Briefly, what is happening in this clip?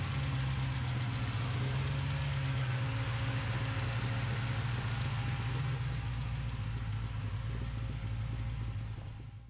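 A 454 cubic-inch V8 in a 1967 Chevrolet C10 pickup idles steadily.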